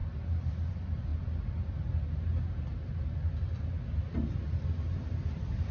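Tap water running steadily into a stainless steel bowl of red shiso leaves in a sink, as the leaves are washed by hand.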